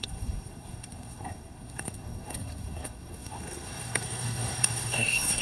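A beagle gnawing on a rawhide chew bone: a run of small, irregular clicks and crunches. From about three and a half seconds in, a steady low rumble swells up behind the chewing.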